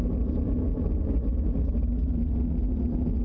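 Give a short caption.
Loud, steady low drone from the sky, one of the unexplained 'strange sky sounds' reported worldwide, holding unchanged without breaks. The recorder says it was shaking the house and the ground and first thought it was a tornado.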